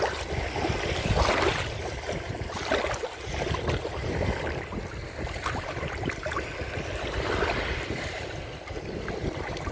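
Small sea waves lapping at the edge of a pebble beach, washing in and out over the stones with soft trickling and clicking, the wash swelling and easing every few seconds. Near the end a hand swishes in the shallow water.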